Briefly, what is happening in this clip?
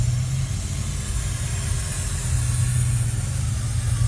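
Steady low rumble with an even hiss inside a car cabin.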